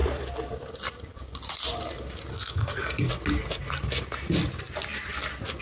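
Close-up mouth sounds of a person eating rice and hilsa fish curry by hand: chewing with several sharp crunches.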